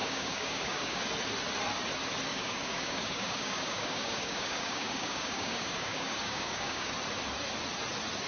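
Flash floodwater pouring down a subway station staircase and across the flooded floor: a steady, loud rush of water.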